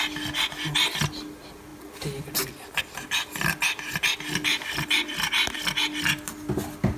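Pregnant pug panting rapidly and raggedly with her tongue out, the heavy breathing of a dog in labour. A steady low hum runs underneath.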